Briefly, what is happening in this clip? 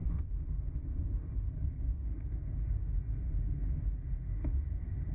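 Bicycle riding over a concrete bridge deck, heard through a handlebar-mounted camera.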